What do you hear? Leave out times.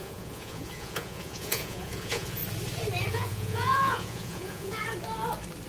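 A metal spoon stirring vegetables in a pot of coconut milk.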